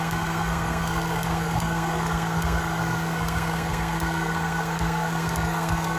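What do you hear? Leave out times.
Steady electrical hum with a background hiss, and faint light clicks scattered through it.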